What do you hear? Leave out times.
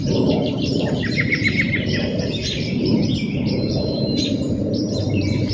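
Many songbirds chirping and singing at once.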